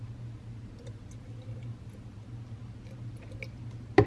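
Milk poured from a carton into a plastic portable blender bottle over berries, with faint small ticks, then two sharp knocks in quick succession near the end.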